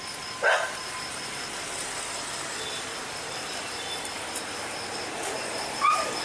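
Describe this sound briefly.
Dogs barking and yelping.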